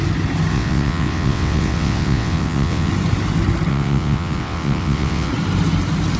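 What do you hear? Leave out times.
Tractor engines running steadily while ploughing.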